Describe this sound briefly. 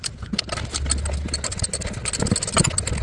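Socket ratchet clicking as a 15 mm socket tightens the new alternator's mounting bolts.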